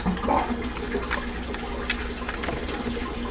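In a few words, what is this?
aquarium pump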